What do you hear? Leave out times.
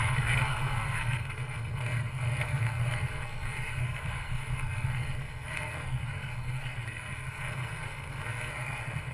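Steady driving noise from a 2012 Mercedes-Benz C250 Coupe on the move.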